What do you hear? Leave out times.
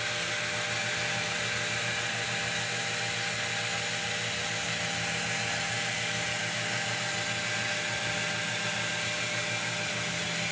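A handheld wet stone polisher running steadily with a 220-grit copper-bond diamond pad pressed against a stone wall, its motor giving a constant whine.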